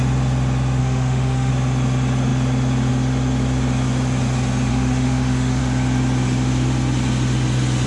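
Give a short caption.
Kubota LX2610 compact tractor's three-cylinder diesel engine running steadily while working the front loader in gravel.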